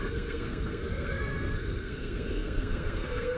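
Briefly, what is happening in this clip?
Go-kart motor whining as it drives laps, its pitch climbing on each straight and dropping sharply into the corners, over a steady low rumble from an onboard camera.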